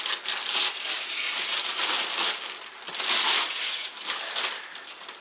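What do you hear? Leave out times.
Wrapping paper being torn off a gift box and crumpled by hand: a run of irregular rustling rips and crinkles.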